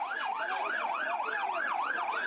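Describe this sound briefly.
Fire engine siren sounding a fast yelp.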